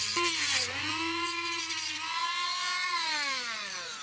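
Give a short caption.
Small rotary tool with an abrasive cut-off disc cutting through a thin copper tube.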